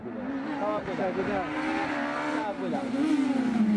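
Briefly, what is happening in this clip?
Osella PA9/90 sports-prototype race car engine revving hard.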